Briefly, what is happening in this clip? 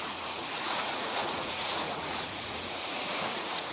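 Rushing water and spray from a dive boat's bow wave while the boat is under way, with wind buffeting the microphone and a steady low engine hum beneath.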